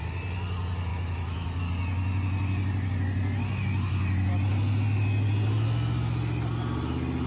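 Off-road vehicle's engine running hard under load while it climbs out of mud and up a bank on a taut winch line: a steady low drone that builds a little past the middle.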